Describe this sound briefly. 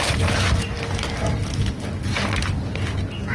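Fibrous orange pulp of a ripe palmyra palm fruit being torn and pulled away from its skin by hand: irregular crackling and rustling of the stringy fibres.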